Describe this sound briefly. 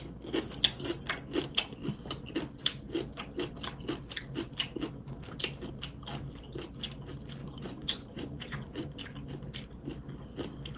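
Close-up chewing and crunching of food, fresh cucumber slices among it: many short, crisp crunchy clicks through the whole stretch.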